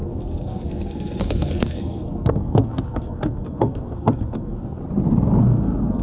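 Low rumble of a small skiff underway, its motor, wind and water mixed together, with scattered sharp knocks in the middle. The rumble grows louder about five seconds in.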